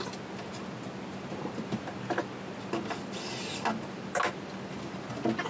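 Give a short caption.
Knocks and clicks of particleboard cabinet panels and fittings being handled and fitted together during furniture assembly.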